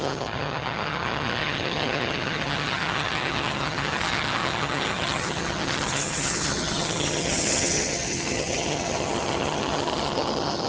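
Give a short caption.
Twin-engine jet airliner passing low overhead on landing approach.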